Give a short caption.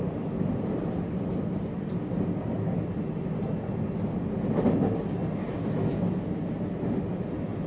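Running noise of a JR West 225 series electric multiple unit heard from inside the carriage at speed: a steady low rumble of wheels on rail, with a few brief clicks.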